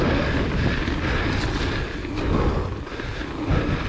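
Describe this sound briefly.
Wind buffeting the action camera's microphone as a hardtail mountain bike descends a dirt trail at speed. Beneath it run tyre rumble and the frequent rattles and knocks of the bike over bumps and roots.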